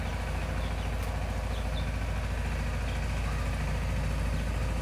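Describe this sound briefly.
Steady low background rumble throughout.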